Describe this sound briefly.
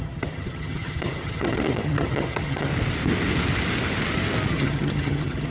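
Aerial fireworks bursting.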